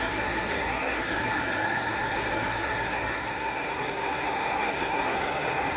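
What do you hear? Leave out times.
Triumph Tiger 800 XC's three-cylinder engine under way, its pitch rising and falling as the throttle and gears change.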